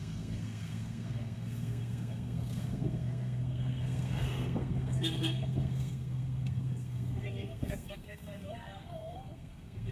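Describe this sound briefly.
Vehicle engine running steadily as heard from inside the cabin while driving.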